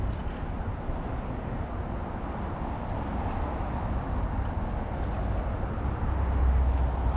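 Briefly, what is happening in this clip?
Steady rushing noise of riding a bicycle along an asphalt path, with a deep rumble underneath and motorway traffic beyond the canal.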